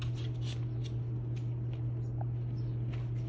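A steady low hum with faint, irregular scratchy clicks scattered over it.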